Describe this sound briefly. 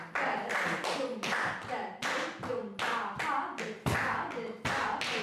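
Rapid rhythmic recitation of Bharatanatyam sollukattu syllables, continuous through the passage, over a quick run of sharp percussive slaps in time. The slaps come from bare feet stamping on a tiled floor.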